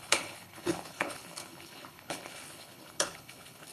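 Metal ladle stirring thick masala paste in a steel kadhai: a series of irregular scrapes and knocks of the ladle against the pan, over a faint sizzle of the paste frying in oil.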